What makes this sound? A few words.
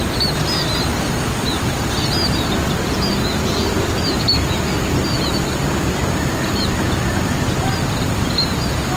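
rooster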